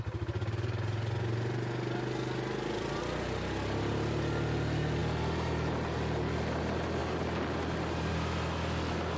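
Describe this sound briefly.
Yamaha Rhino 450 UTV's single-cylinder engine running under way, heard from the seat.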